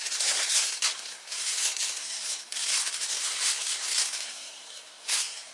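A clear plastic Ziploc bag crinkling and rustling in irregular bursts as it is handled and pulled open, with a single sharp knock near the end.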